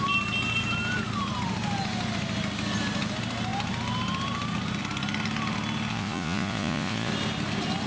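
A siren wailing, its pitch slowly rising and then falling about every four seconds, twice through and starting a third rise near the end. Under it the trike's engine runs steadily.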